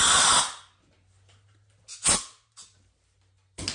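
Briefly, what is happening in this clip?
Compressed-air blow gun blasting chips out of a freshly tapped head-bolt hole in the aluminum block.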